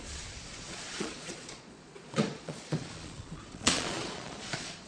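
Cardboard box being opened and its plastic-wrapped rack parts handled: rustling, with a few sharp knocks, the loudest about four seconds in.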